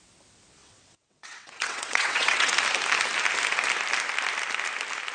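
Audience applauding, starting about one and a half seconds in after faint room tone, then cutting off abruptly near the end.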